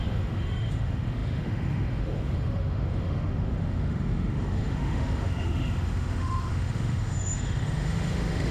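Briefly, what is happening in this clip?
Busy street traffic: a steady low rumble of motorbike and car engines, with vehicles swelling past a few times.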